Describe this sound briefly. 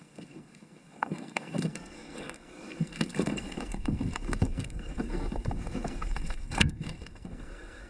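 Irregular knocks, clicks and rustles of a caught fish and fishing gear being handled on a plastic kayak deck.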